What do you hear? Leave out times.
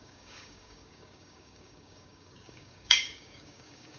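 Raw chicken pieces being tipped into a pot of potatoes cooking in curry paste and oil, with a faint, steady sizzle. Four sharp knocks on the pot break in.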